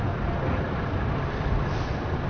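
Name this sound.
street traffic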